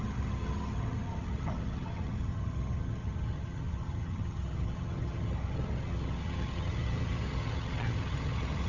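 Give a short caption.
Diesel engines of a Hamm single-drum road roller and a loaded dump truck running steadily with a deep, low drone, with a few sharp clicks and knocks.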